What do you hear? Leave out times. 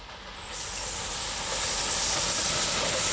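Siemens HellasSprinter (OSE class 120) electric locomotive and its InterCity passenger coaches passing at speed.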